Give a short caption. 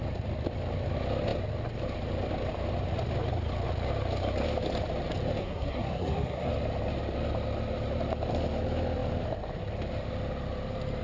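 BMW F 800 GS parallel-twin engine running steadily under way on a gravel track, with road and wind noise.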